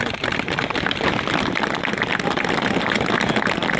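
A group of soldiers applauding. The clapping starts suddenly and builds over the first second into steady, dense clapping.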